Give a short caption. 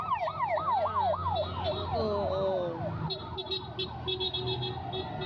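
Emergency-vehicle sirens from a passing parade of ambulances and fire trucks, heard from inside a car.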